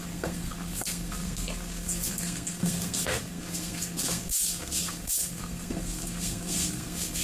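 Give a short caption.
Eating sounds: fried chicken pulled apart by hand and chewed, with scattered short clicks and taps of food and dishes over a steady low hum.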